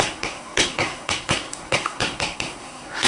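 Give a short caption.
Chalk writing on a chalkboard: about a dozen short, sharp taps at an uneven pace as the chalk strikes and lifts off the board while characters are written.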